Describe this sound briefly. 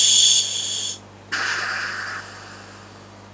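Breathing through a scuba regulator attached to a hooded gas mask.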